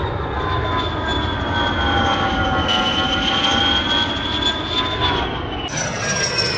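Airliner engine noise, a steady roar with high whining tones, in digitally altered versions. The sound switches abruptly about five and a half seconds in to a brighter version whose whines slowly fall, and changes again just before the end.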